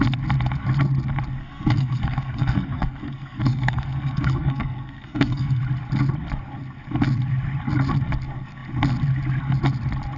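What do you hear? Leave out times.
Water rushing along the hull of a men's pair racing shell, with wind on the hull-mounted microphone.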